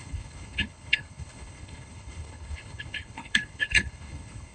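Pestle grinding spices in a stone mortar (cobek): faint, irregular clicks and scrapes, a couple about a second in and a quick run of sharper knocks around three to four seconds in.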